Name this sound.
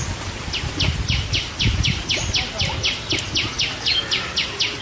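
animal call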